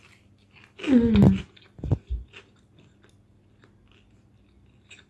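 A person biting into a crisp-edged toasted grilled cheese sandwich and chewing it: a crunch at the bite, then soft chewing clicks. A short hum from the eater about a second in.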